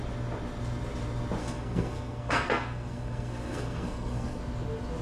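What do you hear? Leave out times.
Steady low machine hum with a few sharp knocks and clunks.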